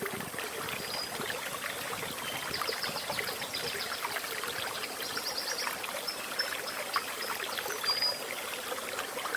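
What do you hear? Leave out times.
Waterfall flowing steadily: a continuous splashing rush of water.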